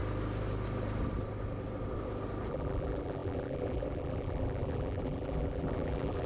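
Small motor scooter's engine running steadily as it rides off slowly at low speed.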